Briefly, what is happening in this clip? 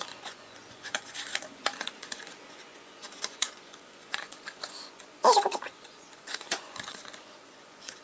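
Small scissors snipping cardstock: many faint, short, irregular snips as the blades close through the card.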